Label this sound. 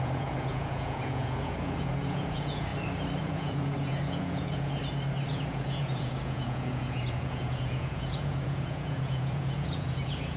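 bird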